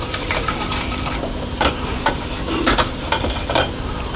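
Irregular light clicks and taps of hard 3D-printed plastic parts and a glue bottle being handled, about six sharp ones in the second half, over a faint steady hum.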